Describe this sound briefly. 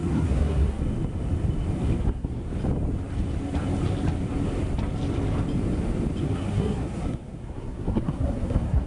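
Passenger train hauled by a Southern Railway Schools class 4-4-0 steam locomotive, heard from an open carriage window as it pulls away and gathers speed.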